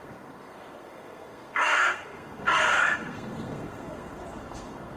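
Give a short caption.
A crow cawing in short series.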